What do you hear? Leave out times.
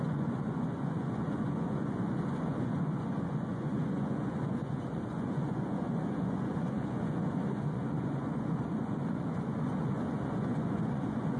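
Steady, even road and engine drone heard from inside a vehicle's cabin while it drives at highway speed.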